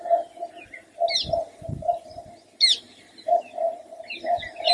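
Birds calling: a short low note repeated about three times a second, pausing briefly midway, with a few sharp high chirps over it. A couple of soft low thumps come about one and a half to two seconds in.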